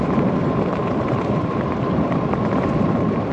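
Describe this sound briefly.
Electric mobility scooter rolling along an asphalt runway: a steady rumble of tyres and wind on the microphone.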